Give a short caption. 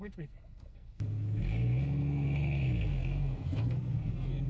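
A Toyota Tacoma's engine running steadily as it crawls over boulders.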